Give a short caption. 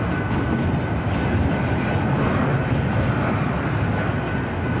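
A train rolling past, with continuous steady noise of wheels on the rails.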